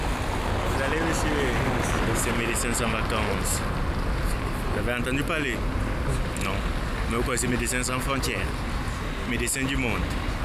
Brussels, Rue Haute, people gathering money for Medecins sans vacances
Bruxelles, rue Haute, récolte de fonds pour Médecins sans vacances.
Brussels, Belgium, March 2011